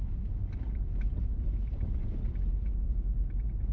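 A vehicle driving on a gravel road: a steady low rumble from the tyres and running gear, with scattered small ticks of gravel.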